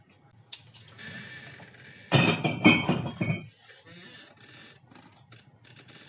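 Wet paper label being peeled and scraped off a glass wine bottle that has been boiled to loosen it, with scratchy rustling. About two and a half seconds in comes a much louder clattering rustle lasting around a second, the loudest sound here.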